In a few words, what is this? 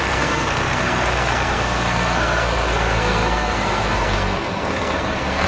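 dump truck engine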